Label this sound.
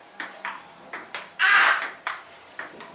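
ping-pong ball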